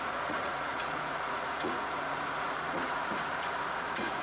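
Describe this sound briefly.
Railway locomotive being moved slowly along the track.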